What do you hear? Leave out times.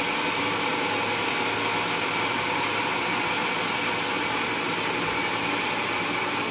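Band sawmill running and cutting lengthwise through a large log, a steady sawing noise.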